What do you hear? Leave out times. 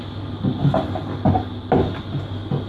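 Hands kneading and squashing a mound of foamy white slime.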